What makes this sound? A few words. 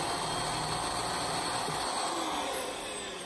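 electric drill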